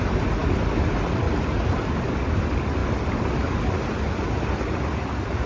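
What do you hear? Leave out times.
Steady rush of water from a large waterfall.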